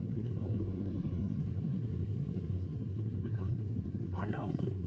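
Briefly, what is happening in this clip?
Motorcycle running at road speed with heavy wind noise on the helmet microphone, a steady low rush.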